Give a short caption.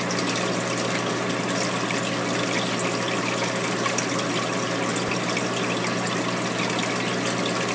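Water trickling steadily in a saltwater aquarium, over a steady low hum.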